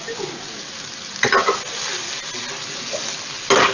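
Sliced onions frying in a pan on lowered heat, a faint steady sizzle. A wooden spoon knocks and scrapes the pan briefly about one and a half seconds in and twice near the end.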